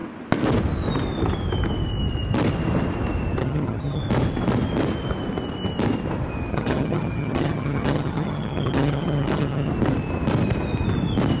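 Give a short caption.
Fireworks display.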